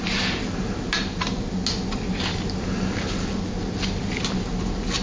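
Scattered light metal clicks and taps as a steel feed pipe is handled and set into place on a 700R4 automatic transmission's valve body. A faint steady low hum runs underneath.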